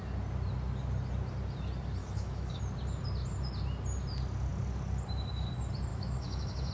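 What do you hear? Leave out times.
Outdoor ambience: birds chirping.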